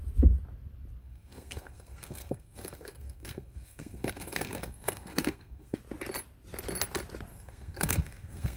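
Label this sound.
cat tunnel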